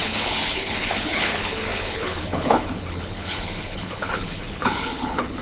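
Small fish sizzling steadily as they shallow-fry in hot oil in a kadhai, with a flat metal spatula scraping and tapping against the pan as the fish are turned and lifted out, the taps mostly in the second half.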